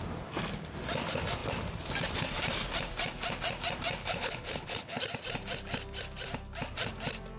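Airsoft rifle firing a rapid string of semi-automatic shots: sharp cracks about four or five a second, starting about half a second in and stopping shortly before the end.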